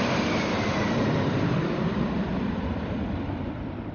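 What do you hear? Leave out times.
Jet aircraft passing by.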